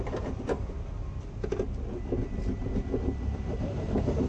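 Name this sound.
car door panel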